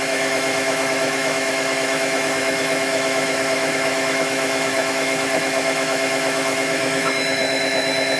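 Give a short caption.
Metal lathe running steadily, its motor and gearing giving a constant whine made of several fixed tones.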